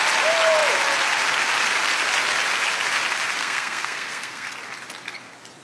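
Theatre audience applauding, with a brief cheer about half a second in. The applause dies away over the last two seconds.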